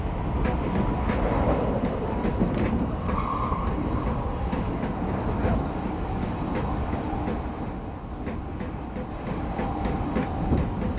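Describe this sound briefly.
Running noise inside a motor car of an Odakyu 3000-series electric train (Mitsubishi IGBT-VVVF inverter, six-pole induction motors) at line speed: wheels rolling on rail with scattered rail-joint clicks.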